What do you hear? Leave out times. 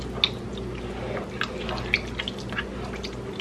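Plastic spatula stirring thick cabbage soup in a metal pot: soft wet squishing with light, scattered clicks against the pan, over a steady low hum.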